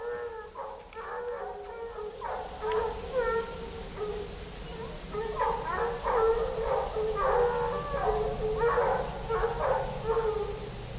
howling dogs while approaching mas-le-pouge - KODAMA walk
Recording made during KODAMA residency, La Pommerie, September 2009
france